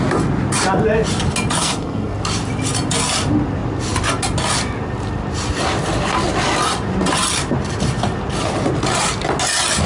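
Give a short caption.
Steel trowel scraping and scooping gritty cement-and-gravel mix into a metal tile mold: a run of irregular rasping strokes, with now and then a clink of metal on metal.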